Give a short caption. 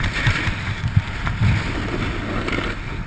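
Wind and handling noise on a helmet-mounted action camera: uneven bursts of rustling and scuffing of clothing, snowboard and snow close to the microphone, with a few sharp knocks.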